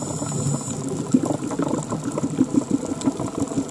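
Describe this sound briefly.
Scuba diver breathing through a regulator underwater: a short hiss on each inhale.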